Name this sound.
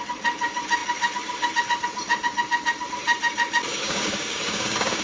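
piston ring filer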